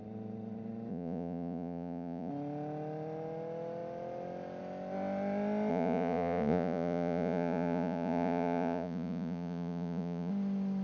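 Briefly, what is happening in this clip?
Kawasaki ZX-4RR's inline-four running through an SC Project exhaust, heard from the rider's seat while riding.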